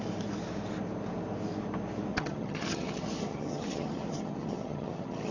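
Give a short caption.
A sheet of paper being handled and folded on a wooden table. It rustles and slides in short bursts under the hands.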